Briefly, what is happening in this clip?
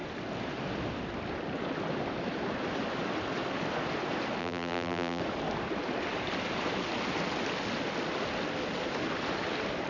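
Ocean surf breaking and surging over rocky shoreline: a continuous wash of white water that swells and eases as the waves come in.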